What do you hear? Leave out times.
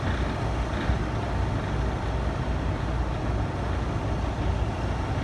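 Heavy truck's diesel engine idling steadily.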